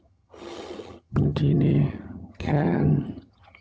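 A soft in-breath close to the microphone about half a second in, then a man's calm voice speaking two short phrases in Thai.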